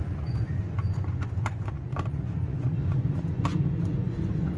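Screwdriver clicking and ticking against the screws of an LED ceiling panel light's back plate as they are undone, a few sharp ticks at uneven intervals, the loudest a little over three and a half seconds in. A steady low rumble underlies it.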